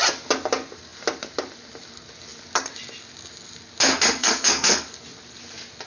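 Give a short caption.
A metal spatula clattering and scraping against a wok as chopped potato and beans are stir-fried, in repeated bursts of rapid knocks.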